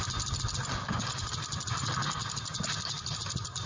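Hopper-fed paintball marker firing a rapid, unbroken stream of shots, many a second, starting abruptly and stopping near the end.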